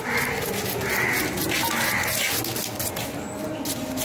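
A knife slicing small red onions very fast: a quick, irregular run of sharp cuts. A crow caws a few times in the background.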